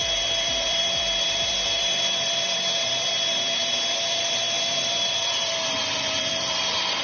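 Electric hand mixer running at a steady speed, its beaters churning a thick cream cheese filling, with an even motor whine.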